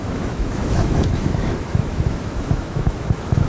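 Microphone noise: a low rumble with soft, irregular low thumps that come more often in the second half.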